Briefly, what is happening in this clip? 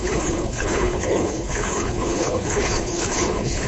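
A cow being milked by hand.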